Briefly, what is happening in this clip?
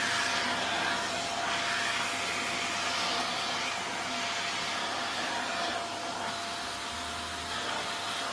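Blue canister vacuum cleaner running steadily, its motor noise with a steady whine, as the wand is worked over carpet.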